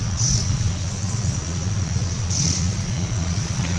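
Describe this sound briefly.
Outdoor ambience.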